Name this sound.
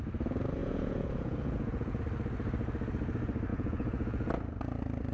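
motorcycle engine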